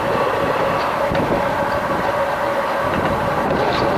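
Steady rushing noise of a windy storm, with a faint steady hum underneath.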